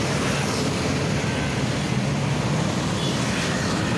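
Steady background rumble with a constant hiss, even and unbroken, like running vehicle or engine noise.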